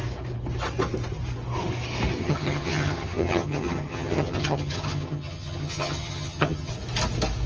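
Hands rubbing and knocking lightly against the plastic wheel-well liner and frame while feeding an air-spring hose through, with scattered small clicks, over a steady low hum.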